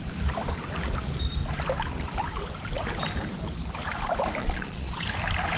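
Shallow creek water sloshing and splashing around wading legs in small irregular bursts, over a low steady rumble.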